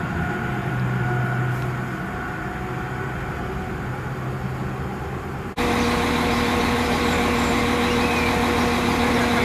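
Northern Class 195 diesel multiple unit: at first a faint, steady low drone from the train running in the distance. About five and a half seconds in, an abrupt cut to the train close by, its diesel engines idling with a louder steady hum and a clear held tone.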